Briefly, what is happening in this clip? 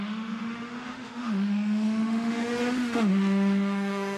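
Škoda 130 RS's rear-mounted 1.3-litre four-cylinder engine revving hard through a cone slalom. Its pitch climbs and drops again and again as the car accelerates, lifts off and shifts gear.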